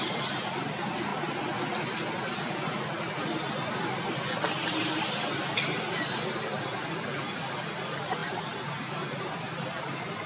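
Steady chorus of insects buzzing at two high pitches without a break, with a few faint short clicks now and then.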